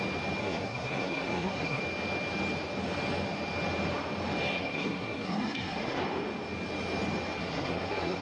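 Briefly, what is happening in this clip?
Steady, loud noise of an induction furnace pouring molten SG iron into a ladle, with a constant high whine and a low hum running through it.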